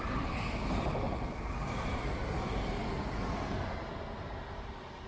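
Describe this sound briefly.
PKP Intercity Pendolino (ED250) electric train passing through the station at speed without stopping.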